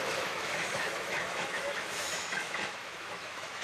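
Metrorail electric commuter train running past, its wheels clicking over rail joints over a steady rumble, getting quieter about three seconds in.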